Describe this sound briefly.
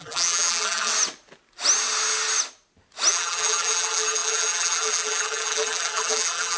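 Cordless drill boring a hole into the sheet-metal front wing of a VW T6 van, through a paper drilling template.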